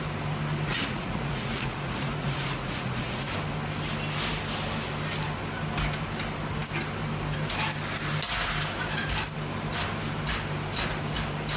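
Handling noises from hanging wallpaper: scattered light clicks and squeaks as the paper is smoothed onto the wall and an aluminium stepladder is climbed down, with one louder knock about eight seconds in. A steady low hum runs underneath.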